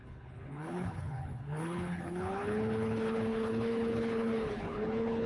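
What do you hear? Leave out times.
Vintage Polaris snowmobile's two-stroke engine running at low revs.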